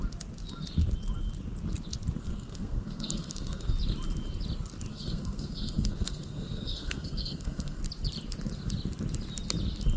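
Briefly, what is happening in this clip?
Wood fire crackling with scattered sharp pops over a steady low rumble.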